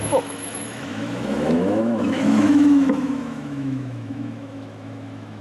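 Audi R8 V10 Plus's V10 engine through an Akrapovic exhaust, accelerating past with its note rising to a loud peak about two and a half seconds in, then dropping and fading as the car drives away.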